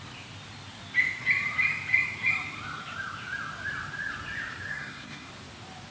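A bird singing: a quick run of about five notes starting about half a second in, then a softer, slightly lower series of repeated notes that rises a little in pitch and stops shortly before the end, over faint steady background noise.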